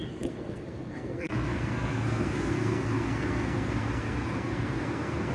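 Steady outdoor background noise, a low hum under an even hiss, that starts abruptly about one and a half seconds in.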